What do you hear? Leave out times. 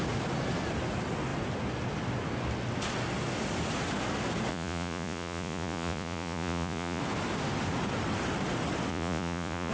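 Ocean surf breaking and washing over a rock shelf: a steady rushing noise, with some wind on the microphone.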